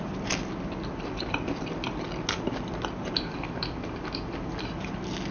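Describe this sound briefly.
Close-miked chewing of soft stuffed garlic bread with a cheesy filling: many small wet mouth clicks and smacks. A faint steady low hum lies underneath.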